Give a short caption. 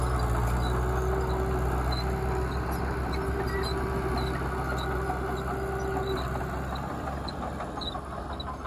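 Diesel engine of heavy earthmoving machinery running steadily.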